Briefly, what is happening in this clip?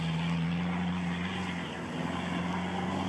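Off-road 4x4 engine revving hard under load: two short bursts of throttle.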